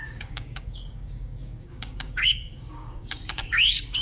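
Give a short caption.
White-rumped shama singing: three long runs of fast repeated notes, with short, sharp call notes scattered between them.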